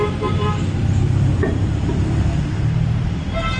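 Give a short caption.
A vehicle horn tooting in a quick run of short, evenly spaced blasts.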